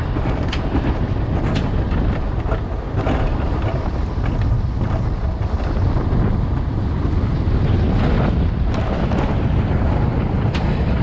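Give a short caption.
Wind buffeting an on-board camera's microphone over the steady rumble of an alpine coaster sled running along its rail track, with scattered sharp clicks and rattles from the sled and track.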